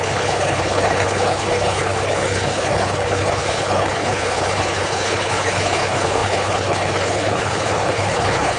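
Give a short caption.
Harvestline mobile cable yarder's diesel engine running steadily and loudly.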